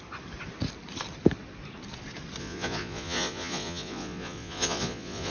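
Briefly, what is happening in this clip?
A metal pot being set on an iron grill over a fire pit, with handling at the pit: faint scattered knocks, clicks and rustles.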